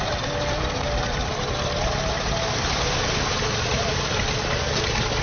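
An engine idling steadily, with people's voices in the background.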